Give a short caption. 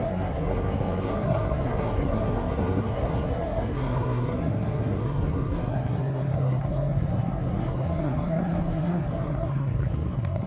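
Honda Foreman ATV's single-cylinder engine running under way, its pitch shifting up and down.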